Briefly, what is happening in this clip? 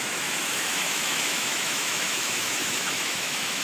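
Water pouring from several spouts of a stone spring tank (kund dhara) into the pool below: a steady rushing splash.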